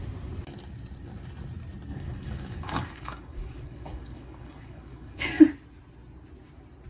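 A low, steady background rumble for about three seconds, then a short rustle, and about five and a half seconds in a sharp metallic clink with a brief ring: a metal spatula knocking against a bamboo cutting board as a veggie patty is slid onto bread.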